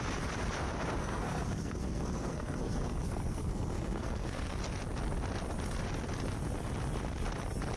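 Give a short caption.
Wind buffeting the microphone of a moving motorcycle, over the steady running of motorcycle engines.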